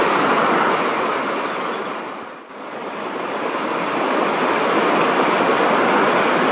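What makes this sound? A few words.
stream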